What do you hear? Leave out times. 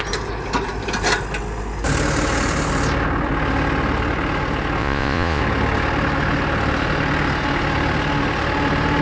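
Tractor diesel engine running steadily, heard close up from the driver's seat.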